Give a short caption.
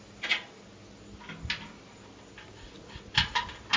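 Irregular metallic clinks, knocks and rattles of sheet-steel smoker parts and bolts being handled and fitted together during assembly, with a few louder knocks scattered through.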